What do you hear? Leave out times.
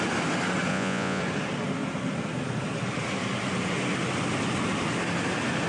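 Vehicle engine and tyre noise heard from inside the cab while driving slowly along an underground tunnel, a steady rumble and hiss.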